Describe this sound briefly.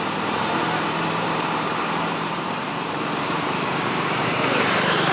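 Drone of a motor engine going by.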